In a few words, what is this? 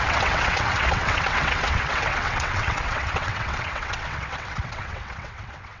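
crowd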